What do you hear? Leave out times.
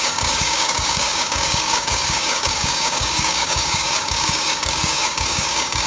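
Volvo 2.4-litre five-cylinder B5244S petrol engine turned over on its starter during a compression test on one cylinder.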